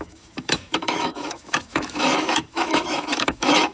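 Ratchet wrench with a T50 Torx bit loosening a bolt: stretches of rasping ratchet clicking on the back-strokes, with several sharp knocks of the tool in between.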